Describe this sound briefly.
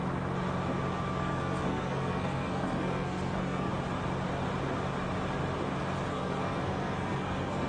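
Limited express Nanpu diesel railcar running through a tunnel: a steady diesel engine drone with wheel and rail noise.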